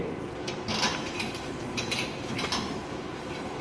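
Scattered light metallic clicks and knocks from hands pushing shut and handling the sheet-metal door of an electrical switchboard cabinet.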